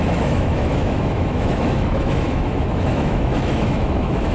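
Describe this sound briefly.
Express passenger train running at speed, heard from the open coach door: a loud, steady rumble of wheels on rail with a light, irregular clatter of wheels over rail joints. The train is crossing a steel truss bridge.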